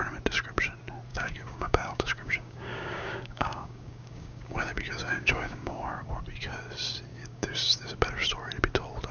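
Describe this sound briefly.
A man whispering close to a fur-covered microphone, in short broken phrases with sharp clicks between them. A steady low hum runs underneath.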